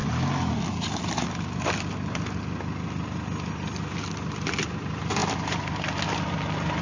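Nissan Navara pickup's engine running steadily at low revs as the truck crawls over a log bridge. A few sharp clicks and knocks are heard along the way.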